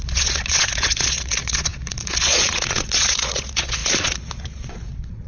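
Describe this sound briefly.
Foil wrapper of a Magic.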